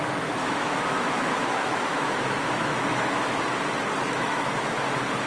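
Steady whirring hiss of room air conditioning or fans, with a faint steady hum underneath.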